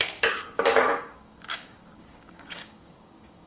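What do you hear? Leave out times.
A handful of separate small clicks and clatters as screws, nuts and a screwdriver are handled and set down on a tabletop.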